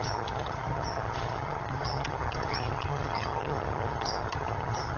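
A small bird chirping repeatedly in short high notes, about once or twice a second, over a steady low rumble of wind and camera handling. A few sharp snaps of dry brush and twigs come through, and a faint steady hum joins after about three and a half seconds.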